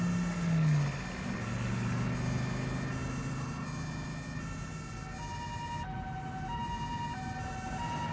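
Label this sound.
siren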